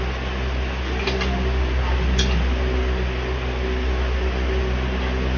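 Steady low machine hum of room equipment, with two or three light clinks of a metal spoon against a ceramic bowl of blended food, about one and two seconds in.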